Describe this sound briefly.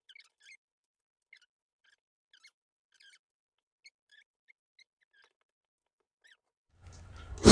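Close-miked eating sounds of lobster tail eaten by hand. First come faint wet clicks and smacks.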